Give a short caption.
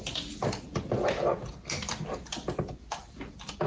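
Irregular small plastic clicks and knocks from a young child's hands handling a Minnie Mouse dress-up figure and trying to fit its removable plastic outfit piece.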